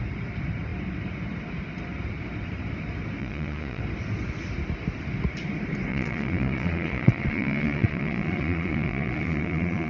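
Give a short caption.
Automatic tunnel car wash heard from inside the car: a steady rumble of water spray and spinning cloth brush strips slapping and rubbing over the car.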